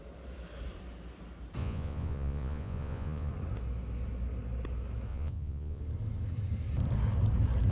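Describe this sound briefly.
Low rumble of road and engine noise inside a moving car's cabin.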